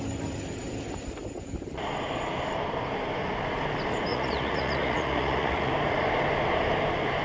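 Airbus A319-112 jet engines running at taxi power as the airliner rolls past, a steady rushing noise that comes in about one and a half seconds in.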